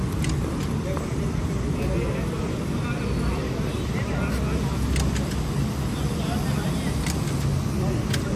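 Steady low rumble of background noise at a cricket ground, with faint distant voices and a few light clicks scattered through it.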